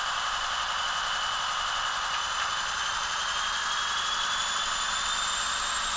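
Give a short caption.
Simulated diesel prime mover of a Siemens SC-44 Charger (Cummins QSK95) from a TCS WOWSOUND decoder, played through an N scale model locomotive's small speaker, running steadily. A high turbo-like whine over it steps up in pitch several times as the throttle is notched up.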